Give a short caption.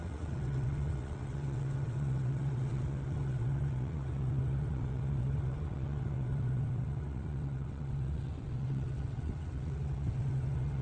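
A ferry's engines running with a steady, unbroken low drone.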